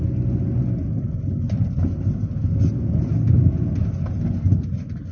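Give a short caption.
Car engine running as it drives slowly over a rough dirt track, heard from inside the cabin, with frequent knocks and rattles from the bumpy ground.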